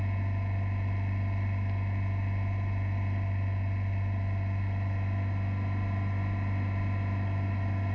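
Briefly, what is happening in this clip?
Motorboat engine running steadily at constant speed while towing, a loud low drone that holds one pitch throughout.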